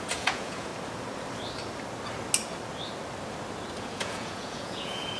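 Near-quiet outdoor ambience with a few sharp clicks, the loudest about two and a half seconds in, and faint short high chirps of birds, one held briefly near the end.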